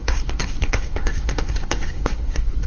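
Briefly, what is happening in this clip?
A tarot card deck being shuffled by hand.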